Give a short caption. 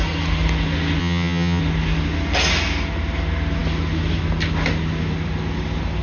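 Steady low rumble of road traffic from the main road outside the apartment.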